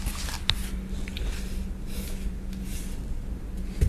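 A corrugated cardboard mask is handled and shifted about, giving soft rustles and scrapes over a steady low room hum. There is a brief click a little under a second in and a short knock near the end.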